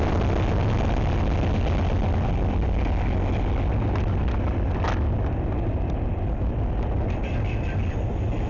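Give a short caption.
Freight train passing close by: a loud, steady rumble and rattle of cars rolling along the track.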